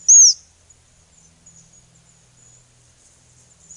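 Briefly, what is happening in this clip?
Mountain lion kittens chirping: short, piercing high whistles that drop in pitch.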